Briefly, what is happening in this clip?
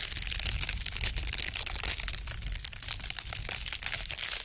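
Snowstorm ambience.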